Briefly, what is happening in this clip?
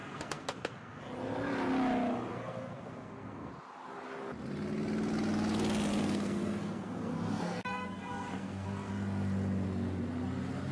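Several sports cars accelerating hard as they drive past one after another, their engines revving up and falling away in pitch with each pass.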